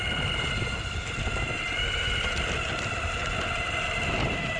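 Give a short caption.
Onsra Black Carve belt-drive electric skateboard under way: the motors whine steadily in several high tones that drift a little in pitch with speed, over wind and wheel rumble that swells and dips.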